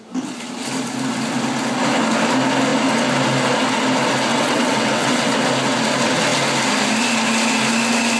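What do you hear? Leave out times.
Countertop blender motor puréeing a thick mix of steamed cauliflower and roasted red peppers.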